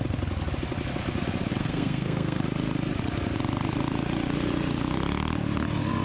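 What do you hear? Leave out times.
Small off-road dirt bike engines running on a rough trail ride.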